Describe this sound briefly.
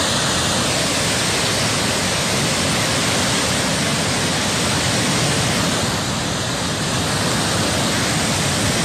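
Muddy floodwater and landslide debris rushing down a hillside in one loud, steady, unbroken rush of noise.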